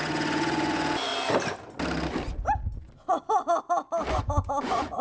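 Cordless drill running steadily as it bores a hole through a metal door panel, stopping about one and a half seconds in. After that come short, uneven pulses of sound.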